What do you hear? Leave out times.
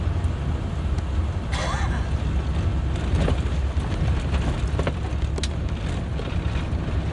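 Converted school bus driving on a rough dirt road, heard from inside the cab: a steady, heavy low engine and road rumble with frequent rattles and knocks as the bus rides over the bumps.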